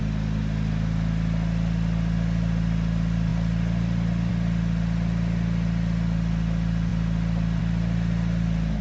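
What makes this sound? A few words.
car engine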